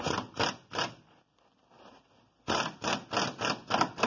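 Hand ratchet clicking in short back-and-forth strokes, three quick strokes, then after a pause six more at about three a second, lightly snugging the control-arm bracket bolt.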